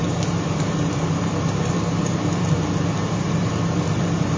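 Steady low hum of a kitchen extractor hood fan, with a few faint clicks as tomatoes are cut with a small knife.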